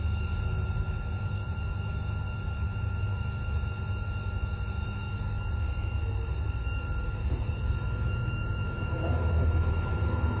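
Crossflow membrane filter's pump motor running steadily under pressure, a low hum with a few fixed high-pitched whining tones.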